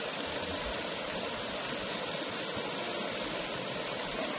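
Fast-flowing shallow river water rushing steadily, a constant even rush with no break.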